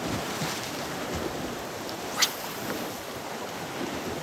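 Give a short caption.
Sea waves washing ashore in a steady hiss that swells and falls, with wind buffeting the microphone.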